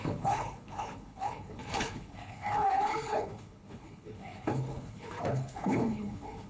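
A young child's voice, babbling off and on, with one short, high, wavering cry about halfway through.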